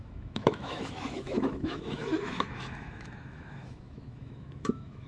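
Metal spatula scraping and clinking against the inside of an aluminium pot while stirring thick saffron rice pudding, with a few sharp clicks in the first second. A single metallic clink with a brief ring near the end.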